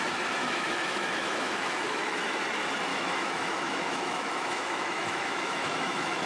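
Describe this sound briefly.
Container-laden flat wagons of a freight train rolling past close by: steady wheel-on-rail noise.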